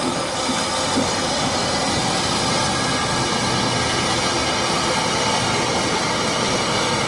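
Small narrow-gauge steam tank locomotive moving slowly past with loaded coal wagons, a steady loud hiss of steam escaping from it.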